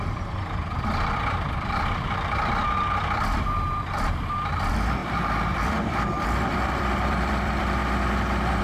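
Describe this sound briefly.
Heavy diesel earthmoving machinery running steadily under load, with a back-up alarm beeping over the engine.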